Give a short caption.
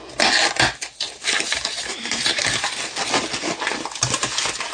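Plastic shrink-wrap being torn and crinkled off a diamond-painting kit box by hand, with a few sharp knocks among the rustling.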